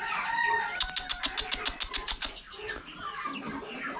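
Domestic chickens clucking softly. About a second in comes a rapid run of about a dozen sharp clicks, roughly eight a second, lasting about a second and a half. This rattle is the loudest thing heard.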